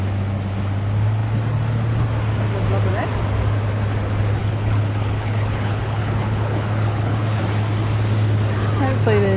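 A boat's motor running steadily with a low, even hum, over the rush of water and wind.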